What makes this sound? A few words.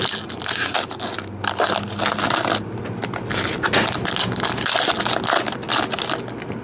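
card pack wrapper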